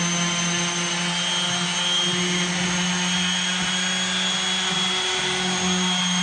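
Steady drone of a small motor running at constant speed, a low hum with a thin high whine over it.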